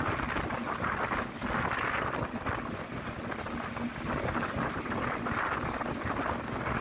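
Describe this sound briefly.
Class 33 diesel locomotive running along the line, heard from a window just behind it.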